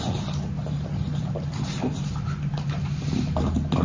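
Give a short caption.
English bulldog chewing a tomato: wet smacking and short clicks from its mouth over a steady low hum.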